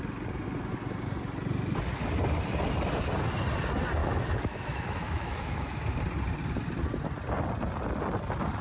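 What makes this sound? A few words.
car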